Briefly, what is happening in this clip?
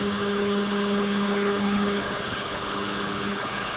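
Heat gun running, its fan blowing with a steady hum while it heats a solder-and-seal connector to melt the solder band and shrink the tubing.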